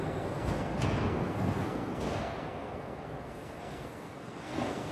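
Car assembly-line noise: a steady mechanical rumble, with a couple of short swishes about one and two seconds in.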